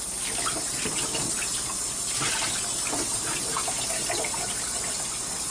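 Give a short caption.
Kitchen tap running steadily into a sink. Occasional short, light clinks and knocks come from things being handled in the sink.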